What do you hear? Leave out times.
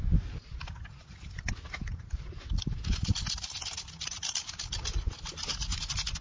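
Hand tools working spark plugs into an engine's plug wells: a spark plug socket and extension knock and click in the wells.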